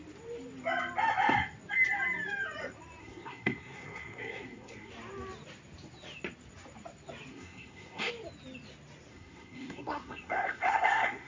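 A rooster crowing twice: one long call about a second in and another near the end, with a few short knocks in between.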